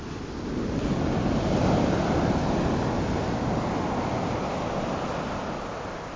the sea after a stormy night, after a big wave, the recordist hits the ground
Milazzo ME, Italy